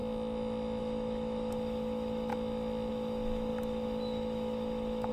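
Steady electrical hum in the recording, a constant low buzz with a few faint clicks.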